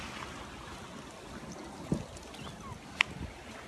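Wind blowing across a phone microphone: an even rushing with a couple of low bumps, the loudest about one and a half seconds in. A short high chirp sounds near the end.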